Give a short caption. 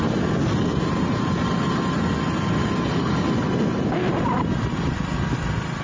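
Steady road noise of a moving vehicle: engine drone mixed with wind rushing over the microphone.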